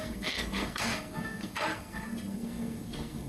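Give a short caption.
A kitten playing with a feather toy on a tile floor.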